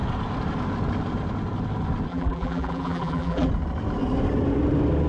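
Tohatsu tiller outboard motor running at low speed. There is a single knock a little over halfway through, after which the engine gets a little louder.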